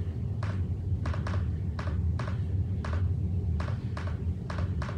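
A steady low hum with light, irregular clicks, about two a second.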